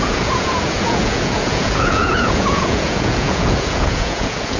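Steady rushing noise of a rocky mountain stream, with faint wavering high calls about a third of the way in and again near the middle.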